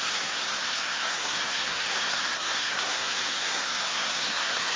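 Mountain creek water flowing, a steady even rush.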